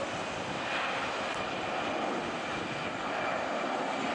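Airbus A320-214's twin CFM56 turbofan engines at takeoff thrust during the takeoff roll: a steady rushing jet noise that swells slightly now and then.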